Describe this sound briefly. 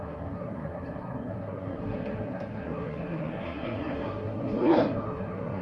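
Steady hum with two constant tones inside a bus idling in traffic.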